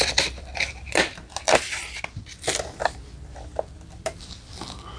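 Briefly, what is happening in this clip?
Plastic shrink wrap crinkling and tearing as it is pulled off a Blu-ray steelbook case, in irregular crackles and short rips.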